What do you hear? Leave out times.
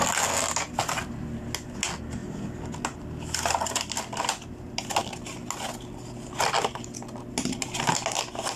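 Clear plastic blister packaging crinkling in irregular bursts as toy accessories are worked out of it, with light clicks of small hard plastic toy pieces being handled and set down.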